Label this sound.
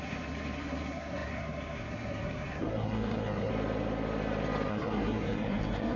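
tractor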